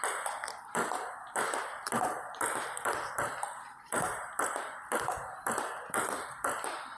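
Table tennis ball in a steady backspin push rally: bat strikes and table bounces alternate as sharp clicks, about two or three a second.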